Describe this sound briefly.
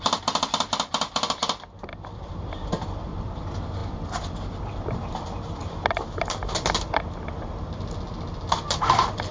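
Airsoft guns firing: several rapid automatic bursts of sharp clicks, with single shots in between.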